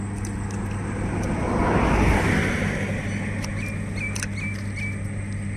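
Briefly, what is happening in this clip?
Freshwater snail shells being cracked and prised open by hand with a small knife: scattered sharp clicks and taps over a steady low hum.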